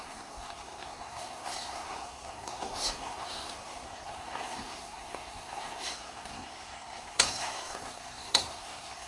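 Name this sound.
cooking food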